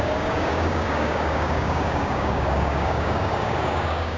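City bus driving past close by: a steady, deep diesel engine drone with tyre and road noise, dropping off near the end.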